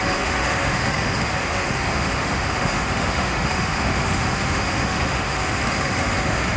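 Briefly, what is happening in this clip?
CAT Challenger CH45 tractor's diesel engine idling steadily, heard up close at the open engine compartment.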